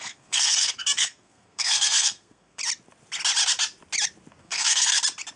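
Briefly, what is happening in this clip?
Baby parrot chicks squawking: about a dozen short, harsh, raspy calls, each broken into rapid pulses, with brief gaps between them.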